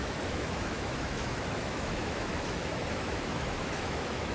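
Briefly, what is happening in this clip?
Steady rush of a mountain creek flowing over stones through a narrow rock chasm, an even unbroken water noise.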